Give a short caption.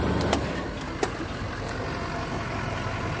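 Diesel engine of a GMC Sierra Denali 3500 dually pickup running steadily at low speed as the truck tows an enclosed gooseneck trailer.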